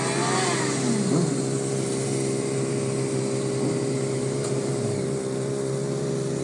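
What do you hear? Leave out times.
Sport-bike engines running over a steady drone, with the revs rising and falling several times.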